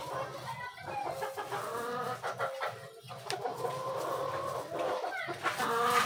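Chickens clucking, a run of drawn-out calls one after another.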